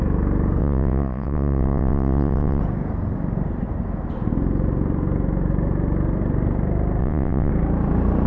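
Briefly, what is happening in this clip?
Go-kart motor running at speed, heard from the driver's seat, its note rising and falling as the kart is driven through the corners, with a few brief dips.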